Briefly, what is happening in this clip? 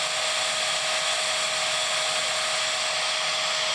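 Siemens Green Power Edition vacuum cleaner motor screaming at a steady high pitch over rushing air, its intake fully blocked by a vacuum gauge so it is starved of airflow and pulling close to 2000 mm of water.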